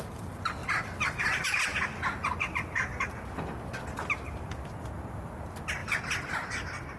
Jackdaws na CVUT
When leaving the building of the Technical University, Dejvice, one evening, we heard this group of Jackdaws squabbling in the trees.
10 December